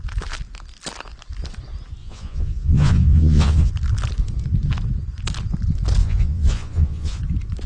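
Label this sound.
footsteps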